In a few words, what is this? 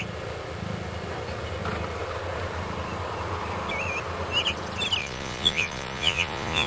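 kitten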